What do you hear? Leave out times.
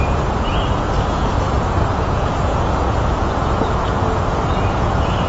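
Outdoor park ambience: a steady low rumble with scattered short, high chirps from birds or insects, in two clusters.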